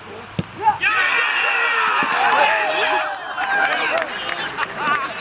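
A soccer ball struck once in a penalty kick, then, about a second later, a sudden burst of loud shouting and cheering from many voices: the deciding penalty of the shootout going in. The cheering is loudest for a couple of seconds, then breaks up into scattered shouts.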